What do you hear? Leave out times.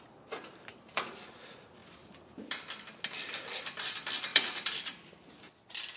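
Clinks and knocks of steel rails and brackets being fitted and bolted onto the machine bed.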